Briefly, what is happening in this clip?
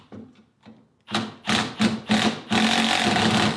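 Cordless drill running in a few short trigger pulls.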